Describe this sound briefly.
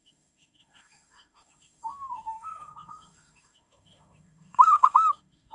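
Zebra dove (perkutut) cooing.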